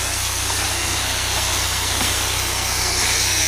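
A parked compact 4x4's engine idling, a steady low rumble over an even background hiss.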